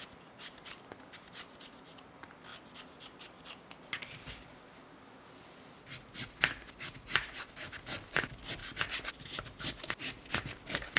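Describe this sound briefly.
Raw sweet potatoes being peeled with a hand peeler, faint quick scraping strokes.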